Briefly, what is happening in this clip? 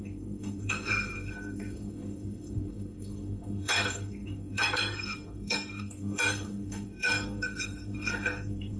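Metal fork scraping and clinking against a ceramic plate, picking up the last pieces of pasta, in irregular clusters of light ringing clinks.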